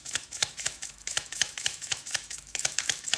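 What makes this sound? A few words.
clicking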